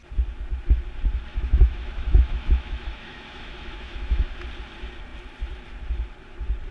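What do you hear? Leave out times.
Wind buffeting an action camera's microphone in irregular low thumps, over the rumble and hiss of a mountain bike rolling fast down a dirt singletrack.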